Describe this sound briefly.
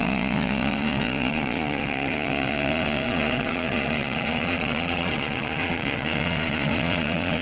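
Vehicle engine held at high revs during a burnout, with the spinning rear tyre squealing steadily.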